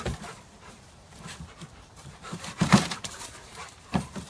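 A dog panting, with a few sharp knocks or thumps; the loudest comes about three seconds in.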